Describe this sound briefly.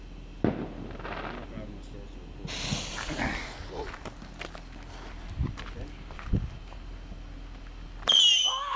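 Consumer repeater firework firing aerial shots.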